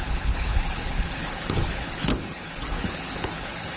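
Small flathead screwdriver working the plastic locking tab of the fuel pump module's wiring connector, with a light click and then one sharp click about two seconds in. A low rumble runs through the first second or so, over steady background noise.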